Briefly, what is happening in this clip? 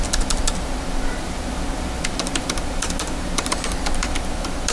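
Typing on a laptop keyboard: short, irregular runs of key clicks with pauses between them.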